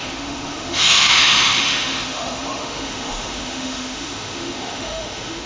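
Building-site background noise with faint distant voices. About a second in comes a loud, sudden burst of hiss that fades over about a second.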